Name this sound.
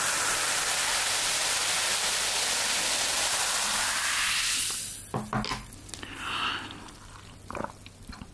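eating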